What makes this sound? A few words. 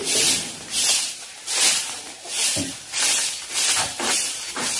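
broom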